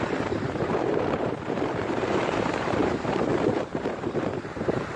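Wind buffeting the phone's microphone in a loud, gusting rumble, with small lake waves washing onto the shore beneath it.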